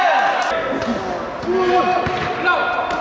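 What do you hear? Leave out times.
Footballers shouting to each other in bursts in an indoor hall, with the thuds of the ball being kicked and bouncing on the artificial turf.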